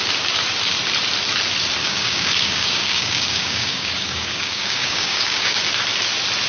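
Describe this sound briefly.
Heavy monsoon rain pouring steadily, a dense hiss of drops spattering on a wet terrace floor.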